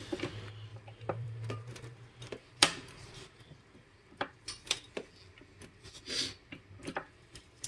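Hydraulic floor jack being pumped to lift a car, with scattered light metallic clicks and knocks from the handle strokes, the sharpest about two and a half seconds in.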